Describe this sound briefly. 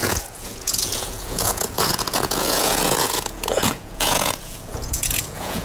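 Woven plastic sack and plastic wrapping rustling and crinkling as they are pulled and handled off a large bale, in irregular rushes with short pauses.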